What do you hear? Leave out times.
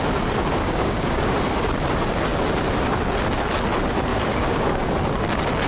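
Loud, steady rush of wind buffeting the microphone at the open doorway of an express train running at about 105 km/h, with the noise of the moving train under it.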